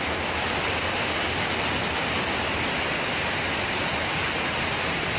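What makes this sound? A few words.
rain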